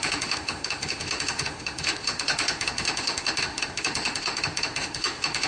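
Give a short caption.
Syrian hamster drinking from a cage water bottle.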